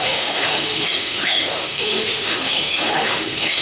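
Steel spatula scraping and stirring a thick spice paste in a black iron kadai, in about five irregular strokes, over a faint sizzle of frying oil: the masala being sautéed down.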